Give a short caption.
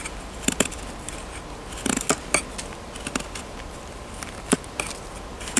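Large knife blade cutting notches into a bark-covered wooden stick.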